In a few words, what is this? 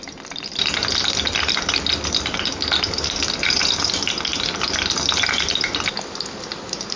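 frying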